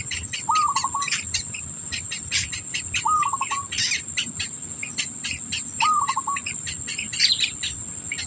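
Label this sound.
bird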